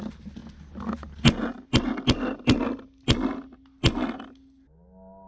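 Tippmann A5 semi-automatic paintball marker firing six sharp shots at an uneven pace over about three seconds, with dry leaves rustling underfoot.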